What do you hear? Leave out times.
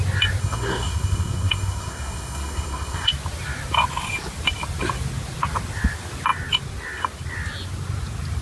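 A stick stirring crushed mahogany seeds into water in a clay pot: irregular knocks against the pot and short scrapes, over a steady low rumble.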